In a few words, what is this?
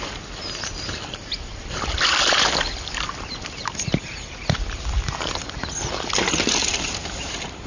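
handling noise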